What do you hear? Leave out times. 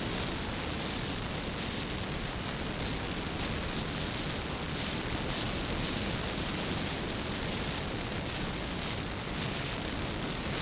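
Air rushing over a small camera mounted under the wing of a flying model Cessna Corvalis, with its propeller noise blended in: a loud, steady hiss that does not change.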